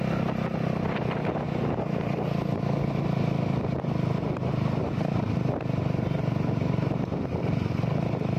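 Motorcycle engine running steadily while riding at an even speed, heard from the rider's seat, with steady wind and road noise.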